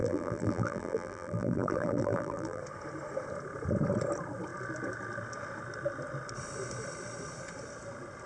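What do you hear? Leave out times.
Scuba diver breathing underwater through a regulator.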